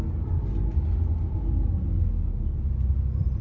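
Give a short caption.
Diesel engine and running noise of an ADL Enviro 400 double-decker bus, heard from inside the passenger saloon.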